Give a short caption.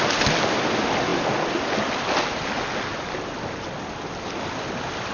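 Surf breaking and splashing against the stone blocks of a rock jetty, washing in and out.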